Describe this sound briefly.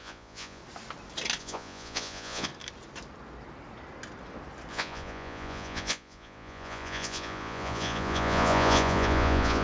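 Cordless drill boring through a steel flue pipe.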